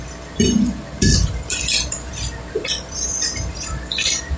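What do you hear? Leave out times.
Fingers mixing rice with fish curry on a plate: faint soft squishes and scattered light clicks.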